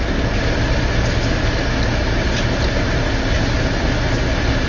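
Steady low rumble of a car's engine idling, heard from inside the cabin, with a few faint ticks over it.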